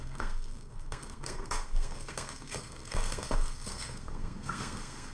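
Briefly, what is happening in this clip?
Upper Deck hockey card box and foil packs being torn open and handled: crinkling and tearing of wrappers and cardboard.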